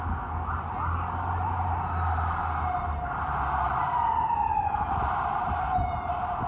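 R188 subway train on the elevated line, with a deep rumble in the first half and a whine that falls steadily in pitch a little past the middle.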